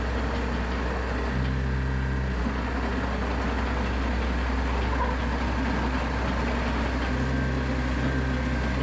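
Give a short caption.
Yanmar mini excavator's diesel engine running steadily under hydraulic load as the machine is driven on its tracks in a tracking test.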